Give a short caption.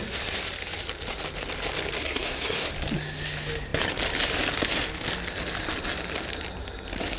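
Bubble wrap and clear plastic bags crinkling and rustling as small parts are unwrapped by hand, in an irregular run of crackles.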